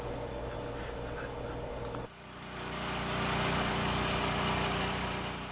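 Small gasoline engine driving the Keene PHP500 pump, running at a steady speed, with water rushing and churning in the tank. The sound cuts out about one and a half seconds in, then fades back in louder with more water noise and fades away again near the end.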